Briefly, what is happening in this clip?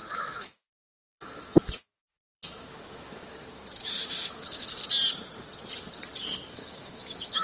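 Chickadee giving rapid, harsh chick-a-dee calls loaded with many repeated 'dee' notes.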